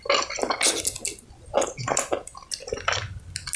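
A person chewing a mouthful of creamy penne pasta, making short, irregular wet chewing sounds.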